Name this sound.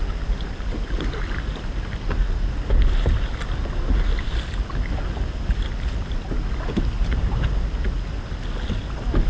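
kayak paddling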